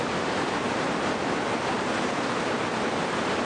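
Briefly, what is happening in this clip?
Steady, loud rush of whitewater from a river standing wave, the river pouring over a whitewater-park wave feature.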